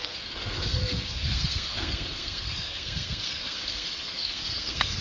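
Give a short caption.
A large flock of small birds passing overhead, many calling at once in a dense, continuous high chatter of short chirps.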